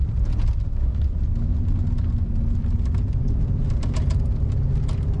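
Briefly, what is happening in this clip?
Pickup truck driving on a dirt and gravel road, heard from inside the cab: a steady low drone of engine and tyres, with many light scattered ticks.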